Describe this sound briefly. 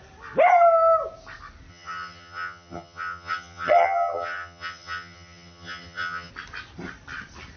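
A beagle barking and baying: one long drawn-out bay that falls in pitch.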